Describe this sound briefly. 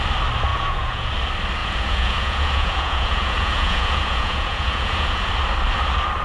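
Steady rush of air over the microphone of a paraglider's camera in flight, a low buffeting rumble under an even hiss.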